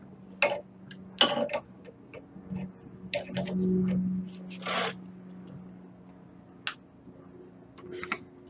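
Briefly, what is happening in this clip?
Wrench clicking and clinking against a brass threaded fitting as it is fitted, turned and repositioned, tightening the fitting down onto hemp-packed threads. Irregular sharp metal clicks.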